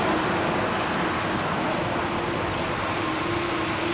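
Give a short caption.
The twin GE90-115B turbofan engines of a Boeing 777-300ER airliner on landing approach, passing low overhead: steady jet engine noise with a whine of several tones that slowly fall in pitch as the plane goes by and moves away toward the runway.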